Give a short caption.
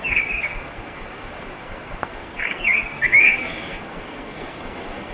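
A few short bird calls over a faint, steady outdoor hiss.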